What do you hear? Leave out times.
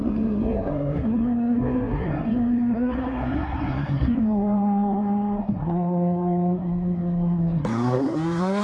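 A man imitating a revving car engine with his mouth through a PA microphone, the pitch climbing and falling back several times like upshifts.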